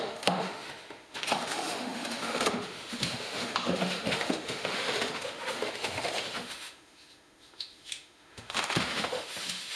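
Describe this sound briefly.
Cardboard packing being handled.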